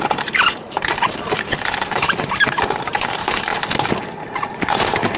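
Irregular small clicks, scrapes and rattles of an old ceiling light box being worked loose above the drywall and its wires being pulled free.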